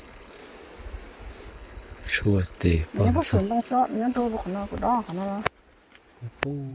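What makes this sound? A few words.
insect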